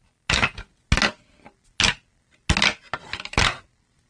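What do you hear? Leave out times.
Two wooden sticks struck against each other.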